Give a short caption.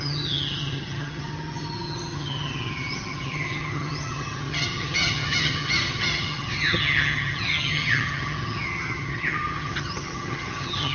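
Birds calling with many quick, high chirps that slide downward, over a steady low hum.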